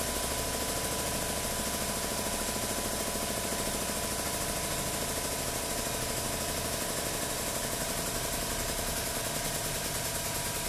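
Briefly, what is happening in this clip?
Harbor Freight 8-ton air-over-hydraulic ram's air-driven pump running steadily as it extends the ram, a loud rapid chatter with hiss. The ram is slowing because the 4.6-gallon compressor feeding it is struggling to keep up.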